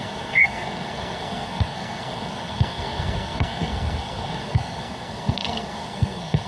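Beach volleyball rally: a volleyball is struck again and again by players' hands and forearms, about seven sharp slaps a second or so apart, the loudest about halfway through. Two short high chirps sound at the very start.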